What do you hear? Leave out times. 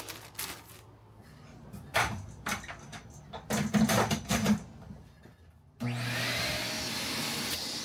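A few scattered knocks of handling.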